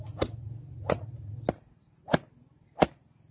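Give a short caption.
Thin sticks beating a pile of raw wool to loosen and fluff it.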